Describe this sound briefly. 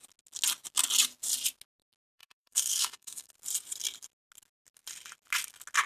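Thin foil wrapper of a Kinder Surprise chocolate egg being torn open and crinkled by hand, in about six short spells of quiet crackling with brief pauses between them.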